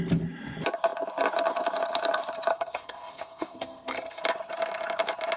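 Screwdriver working on the plastic fittings of a toilet cistern's flush mechanism: irregular small clicks, taps and scraping as the parts are handled and fastened back into place.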